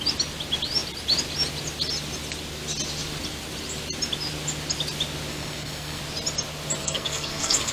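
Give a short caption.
Birds chirping and calling in scattered short high notes, busiest in two spells, over a steady low background hum.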